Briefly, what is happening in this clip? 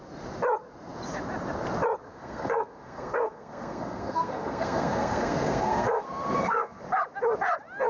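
A dog barking over surf washing in the shallows.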